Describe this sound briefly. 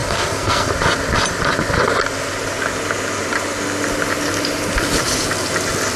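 Handling noise in a kitchen.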